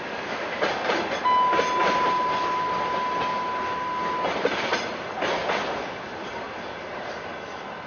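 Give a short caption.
Freight train of container flatcars rolling past, wheels clacking over the rail joints, the sound dying away as the tail of the train passes.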